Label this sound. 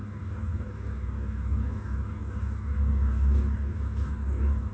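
rumble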